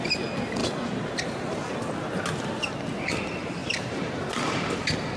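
Badminton rally: sharp racket strikes on the shuttlecock about once a second, the loudest about four and a half seconds in. Short high squeaks of players' shoes on the court come between the strikes.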